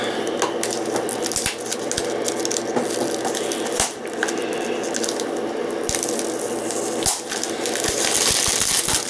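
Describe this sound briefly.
Cellophane shrink-wrap being torn and peeled off a plastic Blu-ray case: crinkling and crackling with many sharp little clicks.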